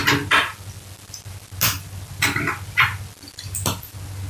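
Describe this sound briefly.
Plastic K'nex connectors and rods clicking and knocking as they are handled and snapped together, in scattered irregular clicks, a few sharper than the rest, over a faint steady low hum.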